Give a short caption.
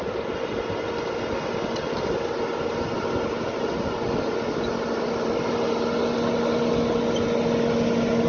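New Holland tractor working under load, driving a Gaspardo DMR 4000 power harrow through dry soil.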